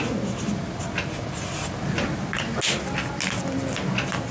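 Marker pen writing on a whiteboard: faint scratchy strokes, then a few short sharp clicks, the loudest about three seconds in.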